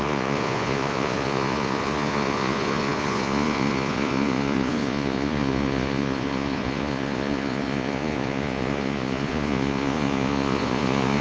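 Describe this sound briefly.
Scania double-decker bus's engine and cooling fan running at the rear: a steady, loud mechanical drone with held low tones. Late on the bus pulls away and the sound fades.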